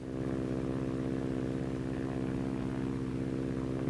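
A de Havilland Chipmunk's four-cylinder Gipsy Major engine running in flight, a steady drone with a fast even pulse. It fades in just after the start.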